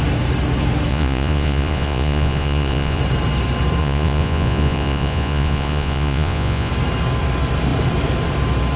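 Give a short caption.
Helicopter turbine and rotor noise from inside the cabin with the door open.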